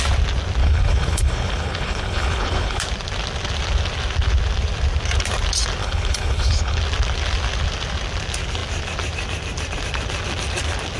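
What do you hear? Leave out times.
Wind buffeting the microphone in a low, steady rumble over a faint hiss, with a few sharp isolated ticks and crackles scattered through.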